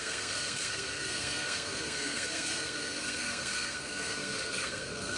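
Large sawmill band saw running steadily: a loud, even mechanical whir with a thin, high whine held on one pitch.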